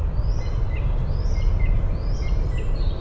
Königsheide, Berlin - evening ambience at the pond
evening at the Königsheide pond, distant city rumble
(SD702, MKH8020)
Berlin, Germany, 2 June 2020